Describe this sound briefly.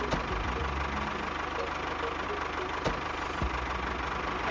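Diesel tractor engine sound running steadily with a knocking idle.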